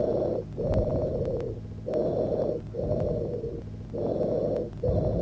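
Recorded tubular breath sounds, the high-pitched bronchial breathing classically heard over consolidated lung in lobar pneumonia. Three breaths, each a shorter inspiration, a short pause, then an expiration as long as or longer than the inspiration.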